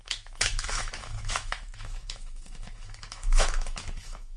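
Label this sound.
foil wrapper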